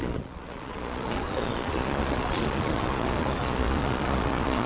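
Steady outdoor traffic noise with a low rumble, dipping briefly a little under half a second in.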